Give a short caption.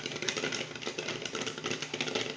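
Corn popping in the kettle of a homemade 12-volt popcorn machine: rapid, irregular pops over the steady hum of the stirring motor.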